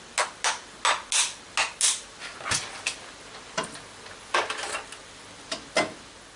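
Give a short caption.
Eggs being set one by one into an aluminium pot of cold water.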